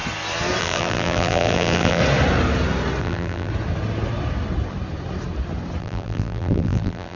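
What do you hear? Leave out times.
Snowmobile engine coming closer and driving past.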